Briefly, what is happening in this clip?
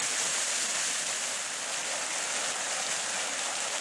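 Water jets of a multi-jet park fountain splashing steadily into the basin.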